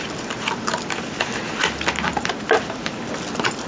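Cards being handled and laid down on a cloth-covered spread: soft taps and rustles, with two sharper clicks, one just under two seconds in and one near three seconds in.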